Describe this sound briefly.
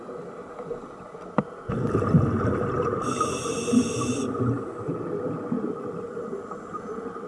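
Scuba diver breathing through a regulator underwater.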